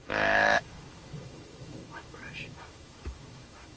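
A single loud, deer-like bleat held on one pitch for about half a second, followed by faint whispering and a brief low thump near the end.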